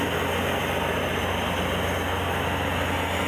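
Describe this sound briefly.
EMD GP40 diesel locomotive's turbocharged engine working as the train pulls away, a loud whine over a steady low rumble; the whine dips in pitch and rises again. The uploader blames a turbocharger fan problem for the bad sound, which is likened to a broken vacuum cleaner.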